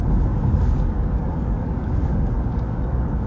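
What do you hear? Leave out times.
Steady road and engine noise heard inside a moving car's cabin while driving at street speed.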